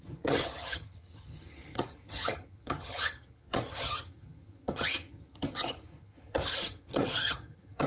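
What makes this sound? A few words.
screen printing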